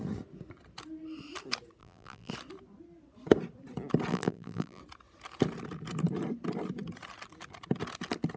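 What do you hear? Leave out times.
Plastic clicks and clacks of a stickerless 4x4 puzzle cube's layers being turned by hand in an irregular run of turns.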